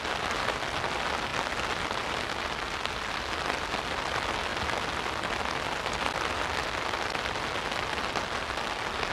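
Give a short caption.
Rain falling steadily on an umbrella overhead: a dense, even patter with no let-up.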